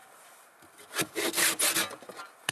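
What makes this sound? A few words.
hand saw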